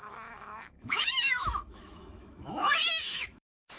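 A man yowling in imitation of a cat: two long wailing cries, each sliding up and then down in pitch, followed by a short burst of static at the end.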